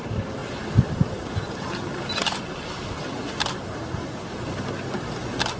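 Camera shutter clicking three times, a second or two apart, over a steady background hiss. Two low thumps about half a second in are the loudest sounds.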